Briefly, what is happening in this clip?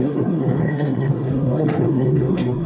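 Low rolling rumble of thunder fading slowly, with a few faint ticks over it.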